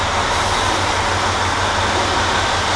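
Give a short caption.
KiHa 40 diesel railcar idling with a steady low engine hum.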